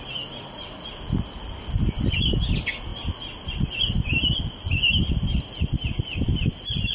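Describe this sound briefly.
Birds calling in short, scattered chirps.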